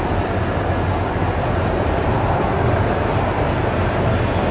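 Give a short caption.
Steady low rumble of an airport apron, the running noise of aircraft and ground equipment, with some wind on the microphone.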